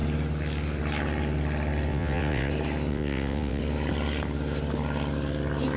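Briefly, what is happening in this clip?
A steady low hum from a running motor, with several pitches held level and unchanging. A few brief scraping and rustling noises come over it now and then.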